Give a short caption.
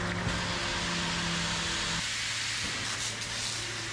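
Rotary milking parlour machinery running: a dense, steady hiss of air and water.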